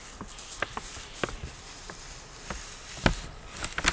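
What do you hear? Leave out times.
A large sheet of paper rustling and crinkling as it is handled close to the microphone.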